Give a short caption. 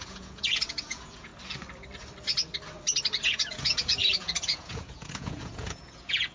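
A flock of budgerigars chirping and chattering in many short high calls.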